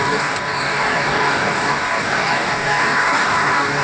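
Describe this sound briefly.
John Deere 2755 tractor running a John Deere forage harvester chopping dry corn stalks: a steady mechanical whirr of engine and cutter, with chopped forage blowing out of the spout into the wagon.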